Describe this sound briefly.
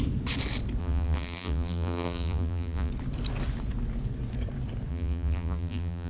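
Close-up mouth sounds of eating noodles from chicken noodle soup.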